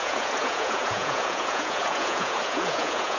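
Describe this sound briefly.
Shallow rocky stream running steadily over stones, with water babbling and rushing.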